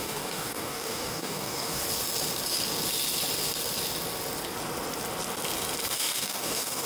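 Vegetable slices sizzling in hot olive oil in a nonstick frying pan, a steady hiss, with a few faint clicks of metal tongs against the pan.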